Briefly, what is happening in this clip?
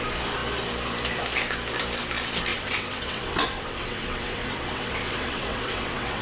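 A utensil clinking and scraping against a stainless steel mixing bowl: scattered light clinks and taps.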